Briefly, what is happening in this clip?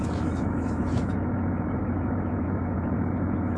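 Steady drone of a car's engine and road noise heard from inside the cabin while driving.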